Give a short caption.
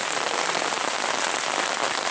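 Steady hiss of rain falling.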